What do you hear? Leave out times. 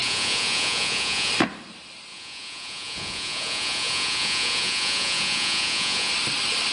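Loud, steady compressed-air hiss from a pneumatic tire changer as a tire is worked onto a wheel.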